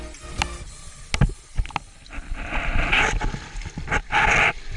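Handling a cast net on dry grass: rustling and scraping of the mesh and grass as fish are worked free by hand. There are a few sharp taps early on and two louder rustling bursts, one in the middle and one near the end.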